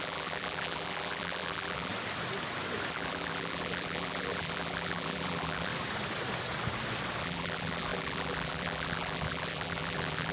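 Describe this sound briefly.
Water rushing steadily along a narrow, fast-flowing irrigation ditch.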